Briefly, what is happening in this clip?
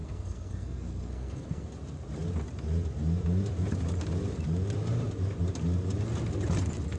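Off-road 4x4's engine running as it crawls over a rough trail.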